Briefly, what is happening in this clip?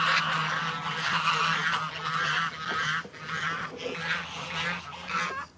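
A flock of domestic geese honking.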